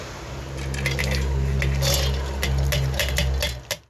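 Soaked urad dal being tipped from a steel bowl into a steel mixer-grinder jar, the wet grains pattering and clicking against the metal over a low steady hum. The clicks come thickest and loudest near the end, then the sound cuts off abruptly.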